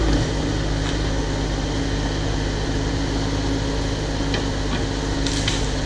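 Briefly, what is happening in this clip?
Cat 304 mini excavator's diesel engine running steadily.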